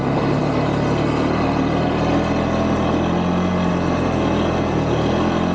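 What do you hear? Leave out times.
Quad (ATV) engine running steadily under load as it climbs a snow-covered driveway with a passenger on the back, its note rising and falling a little with the throttle.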